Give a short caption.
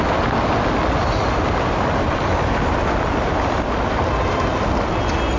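Steady city road traffic: cars, a trolleybus and a tram moving along a snowy street.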